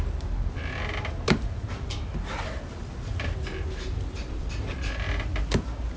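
A plastic bowl scraping and creaking as it is worked through stiff fermented corn dough in a wooden trough, with two sharp knocks about four seconds apart.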